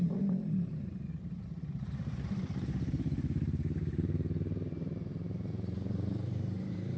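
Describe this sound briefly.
Engines of classic cars driving slowly past one after another in a parade, swelling as each one passes.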